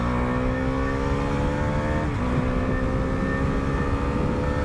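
Husqvarna Vitpilen 250's single-cylinder engine through an aftermarket underbelly exhaust, accelerating hard. The revs climb, drop with an upshift a little over two seconds in, then climb again. The note is close to stock, with only slightly more bass.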